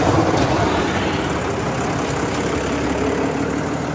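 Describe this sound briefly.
Diesel engine of a farm tractor running steadily as it pushes a front-mounted snowplow blade along the road, growing louder as it comes close.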